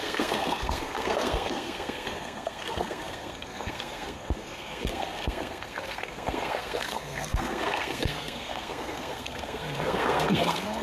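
Feet wading and splashing through shallow stream water, with a few dull thumps, the loudest about seven seconds in.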